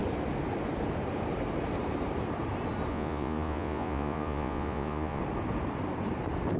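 Vienna E2 tram with its c5 trailer rolling past on street track, a steady even running noise of wheels on rail and traction motors. Near the end, a few louder bursts of wind hit the microphone.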